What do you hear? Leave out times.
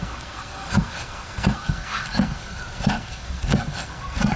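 Cleaver chopping pickled bok choy on a thick wooden chopping board.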